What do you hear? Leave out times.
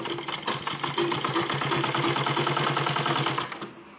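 Domestic sewing machine stitching zigzag ric-rac lace onto cotton fabric: a few light clicks.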